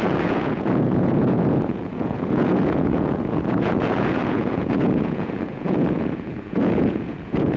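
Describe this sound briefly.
Loud, continuous rumble of heavy naval gunfire and explosions mixed with wind, swelling and dipping in waves.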